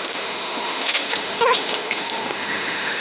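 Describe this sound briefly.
Scattered light clicks and taps of hand tools on a Skilsaw circular saw's handle as it is taken apart to reach the switch.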